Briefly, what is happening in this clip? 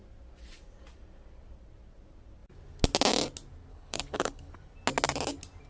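Steel screwdriver tip scraping and clicking against a rusty knurled nut and the steel nose of an old air stapler, in several short bursts of rapid scratchy clicks.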